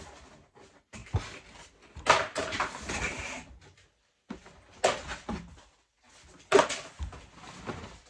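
Cardboard toy box and its packing being handled while it is unboxed: several sharp knocks, each followed by rustling, with short pauses between.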